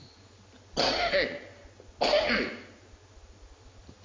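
A man coughs twice, a little over a second apart.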